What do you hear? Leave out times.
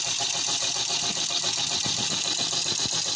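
Small vertical model steam engine with a rotary valve running on live steam. A fast, even patter of exhaust beats sits under a steady high hiss of steam.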